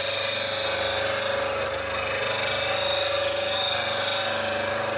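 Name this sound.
bench grinder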